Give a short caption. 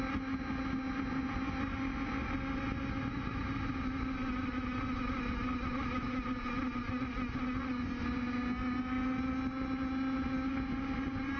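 Onboard sound of an RC hydroplane's gas two-stroke engine running at high, nearly steady revs over a rush of water and wind.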